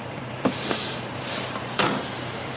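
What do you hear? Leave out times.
Brown pen scratching faintly on graph paper.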